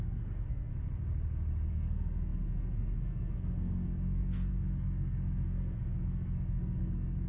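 Cummins ISX diesel of a 2008 Kenworth W900L running at low speed as the truck creeps along, heard from inside the cab; the engine note shifts slightly about halfway through. A short click sounds a little past the middle.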